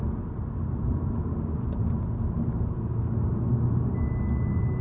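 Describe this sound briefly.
Audi S3 saloon's turbocharged four-cylinder engine and road noise heard from inside the cabin while driving.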